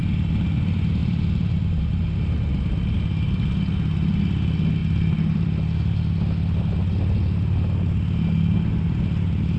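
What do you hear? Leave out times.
2007 Harley-Davidson Sportster 883 Custom's air-cooled V-twin engine running as the bike rides at town speed, heard from the rider's helmet.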